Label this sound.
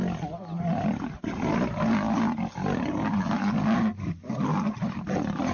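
big cat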